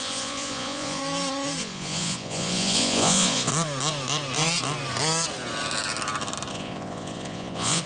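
Small two-stroke petrol engine of a 1/5-scale RC buggy revving: held high at first, dropping back, then a run of quick rising and falling throttle blips about three seconds in and again near the end.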